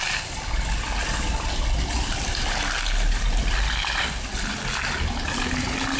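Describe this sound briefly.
Floor fountain's rows of water jets spraying up from nozzles in the paving and splashing back down onto the wet stone: a steady rush of falling water broken by frequent splashes.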